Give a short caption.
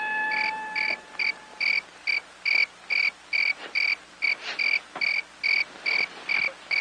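Night-time soundscape.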